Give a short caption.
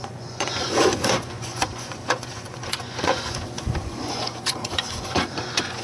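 Scattered clicks and light knocks of hands handling a GE clock radio's polystyrene case and working the plastic knobs off its side.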